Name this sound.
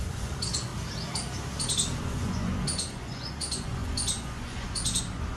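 bird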